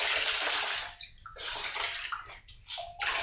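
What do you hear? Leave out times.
Water sloshing and splashing in a metal basin as hands scrub something in it, in uneven swells with brief pauses.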